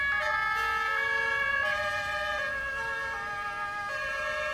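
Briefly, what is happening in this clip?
Several fire engines sounding two-tone sirens at once.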